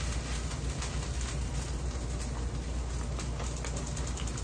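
Someone chewing a bite of latiao, a chewy spicy gluten-strip snack, with a few soft mouth clicks over a steady hiss.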